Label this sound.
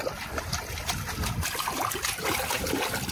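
water, dog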